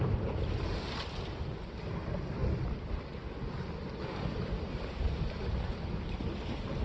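Wind buffeting the microphone over sea waves washing against the rock breakwater, the wash swelling and easing a few times.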